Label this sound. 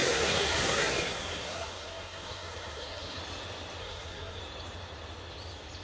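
train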